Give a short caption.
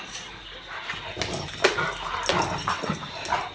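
A Weimaraner giving short, irregular whines and yips while it tugs and bites at a cloth in rough play.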